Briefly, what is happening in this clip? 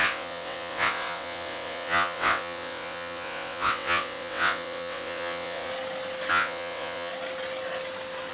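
Vacuum cleaner running steadily with a constant whine, while a small dog barks at its hose nozzle.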